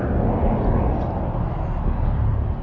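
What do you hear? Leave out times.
Outdoor street ambience.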